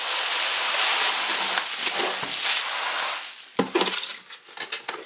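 Plastic bubble wrap rustling and crinkling as a wrapped item is pulled out of a cardboard box, then a sharp knock about three and a half seconds in, with a few smaller rustles and knocks after it.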